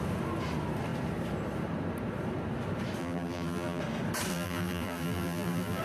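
MAN NL323F Lion's City city bus running at low speed, heard from inside the cabin: steady diesel engine and road noise. About two-thirds of the way through, a sharp burst of compressed-air hiss runs on for about two seconds as the pneumatic front door opens at a stop.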